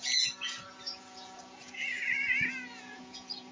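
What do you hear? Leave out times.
An injured calico cat gives one short, wavering, high-pitched cry while her wounds are handled.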